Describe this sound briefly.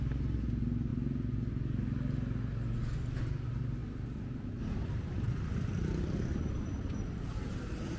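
Street traffic, with a motor vehicle engine running close by.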